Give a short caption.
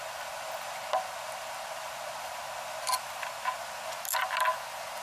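A few light clicks and taps of small parts and tools being handled on a workbench mat.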